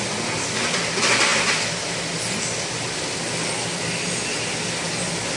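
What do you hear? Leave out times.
Steady low hum and constant hiss of aquarium pumps, filters and ventilation running in a fish shop full of saltwater tanks.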